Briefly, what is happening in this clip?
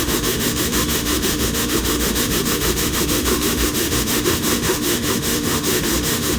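Graphite pencil rubbing on sulphite paper in rapid, even vertical blending strokes.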